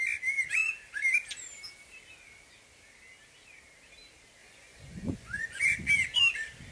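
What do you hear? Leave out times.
Common blackbird singing.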